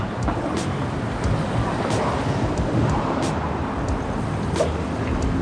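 City street traffic: cars driving past with a steady low rumble of engines and tyres on the road.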